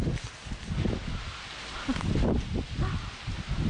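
Wind buffeting the microphone in irregular gusts, a loud low rumble with rustling over it.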